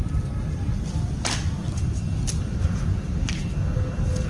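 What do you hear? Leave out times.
A martial artist's strikes during a barehanded kung fu form, heard as sharp, short snaps at irregular intervals, about eight in all.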